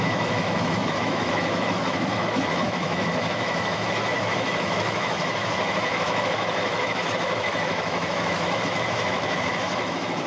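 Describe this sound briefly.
Rail-mounted golf cart running along the rails: steel wheels rolling on the track with a steady drone and a thin, steady high-pitched whine.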